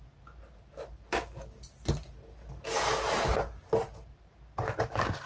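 A cardboard product box being slit with a small pocket knife and opened by hand: a few sharp scrapes and clicks, about a second of cardboard rustling midway, then a flurry of paper and cardboard handling near the end as the contents come out.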